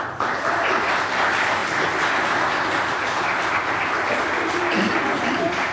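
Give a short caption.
Congregation applauding.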